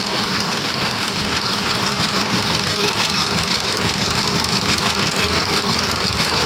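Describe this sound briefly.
Vibration test machine running steadily, shaking a taxi roof LED display sign, with a fast, even buzz throughout.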